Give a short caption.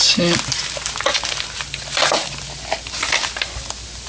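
Clear plastic packaging around a sheet of silver bars being handled.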